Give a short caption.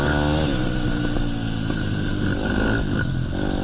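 Off-road dirt bike engine running hard across rough ground, its revs climbing and dropping several times as the rider works the throttle.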